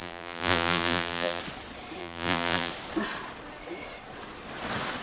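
Steady high-pitched drone of insects, with a couple of sudden rustling knocks as a long wooden stick is jabbed into the undergrowth, about half a second in and again about two seconds in.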